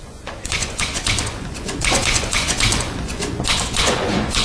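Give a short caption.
Typewriter keys struck in quick bursts of a few strokes each, about five bursts with short pauses between.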